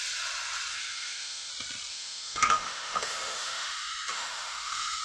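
Sizzling in a hot wok as steamed potato and giant taro (maan kochu) pieces are tipped into frying spice paste and stirred with a metal spatula. The sizzle starts suddenly, and a sharp knock comes about two and a half seconds in.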